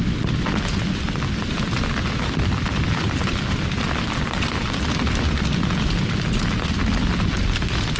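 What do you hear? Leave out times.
Steady rain falling on an umbrella overhead: a dense, even hiss of drops, with now and then a single sharper, louder drop hitting the canopy.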